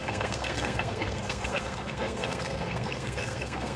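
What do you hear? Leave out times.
Basmati rice and meat stock bubbling steadily in a large aluminium pot, just come to the boil, with faint scattered pops.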